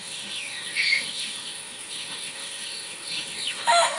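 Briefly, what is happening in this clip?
Chickens calling.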